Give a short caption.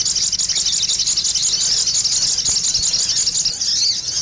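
Continuous, busy high-pitched chattering and trilling of sogok ontong sunbirds mixed with kemade flowerpecker calls, a looped lure recording used to draw in wild birds.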